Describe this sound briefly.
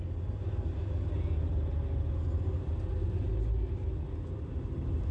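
Caterpillar-engined 2008 Denning Phoenix low-floor bus running, heard from inside the passenger cabin.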